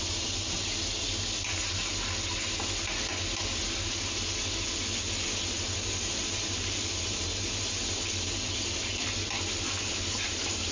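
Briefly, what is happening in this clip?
Minced garlic sizzling steadily in hot oil in a pan, frying until fragrant, with scattered clinks and a few knocks of a utensil against the pan.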